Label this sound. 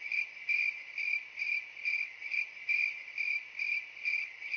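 cricket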